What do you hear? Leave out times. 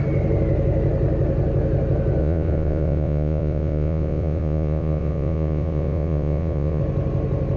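2005 LLY Duramax V8 turbodiesel idling with a steady turbo whistle from its modified turbocharger, which has a billet compressor wheel and a 10-blade exhaust wheel, running through a straight-piped 4-inch exhaust.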